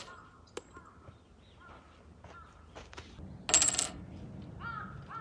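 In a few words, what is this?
coin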